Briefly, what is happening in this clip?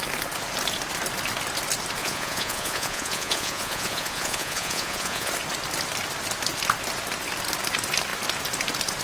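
Steady rain falling on a surface, a dense patter of many individual drop hits with a few sharper ones standing out.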